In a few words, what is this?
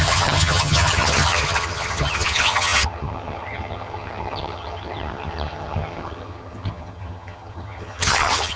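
creek water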